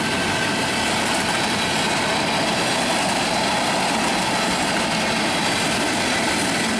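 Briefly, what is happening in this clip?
Freight train cars, mostly tank cars, rolling past close by: the steady, loud noise of steel wheels on the rails and the rattle of the cars.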